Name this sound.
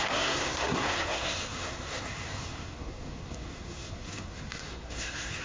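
paper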